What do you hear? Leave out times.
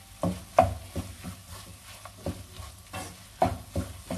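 A spatula stirring soya chunks around a non-stick frying pan: repeated scrapes and knocks against the pan over light sizzling.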